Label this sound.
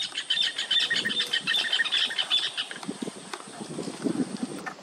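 bird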